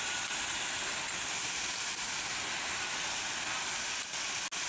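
Steady rush of fast-flowing river water, an even hiss with a few faint ticks, briefly dropping out twice near the end.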